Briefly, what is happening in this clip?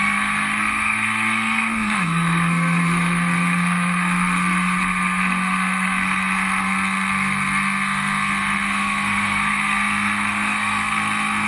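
Formula Vee race car's Volkswagen-based engine under hard throttle, heard from the cockpit with wind rush.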